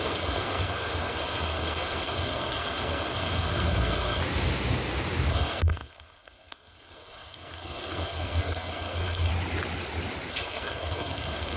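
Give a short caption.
Hail and rain falling steadily on pavement and grass: a dense hiss with scattered sharp ticks of hailstones striking.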